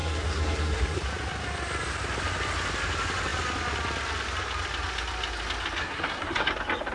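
Seaplane's piston engines running with a deep rumble as it taxis on the water, an engine whine sliding slowly down in pitch as they are throttled back.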